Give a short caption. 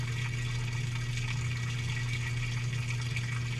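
Samsung top-load washer heard from inside its drum: a steady low motor hum as the drum spins the dry load.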